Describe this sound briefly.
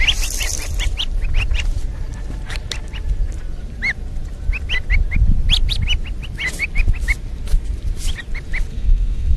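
Kars goose goslings peeping: short, high peeps in quick clusters, over a low rumbling noise that swells now and then.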